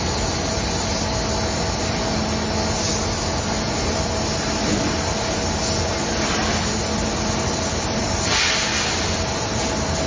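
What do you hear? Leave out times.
Edge-rolling machine running steadily as it works the rim of a large sheet-steel cylinder: a continuous mechanical hum with a constant whine and hiss.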